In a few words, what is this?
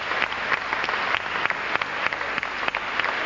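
audience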